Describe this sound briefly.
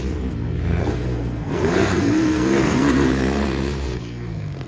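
Motocross bikes' single-cylinder engines revving hard and backing off in repeated surges, the pitch rising and falling as riders pass on the dirt track.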